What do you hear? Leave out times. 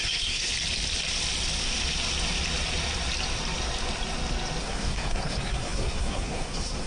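Fried meatballs sizzling in hot oil in a frying pan.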